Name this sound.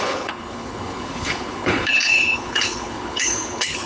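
gas torch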